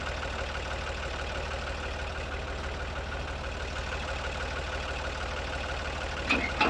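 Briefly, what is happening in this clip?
Older farm tractor's engine idling steadily.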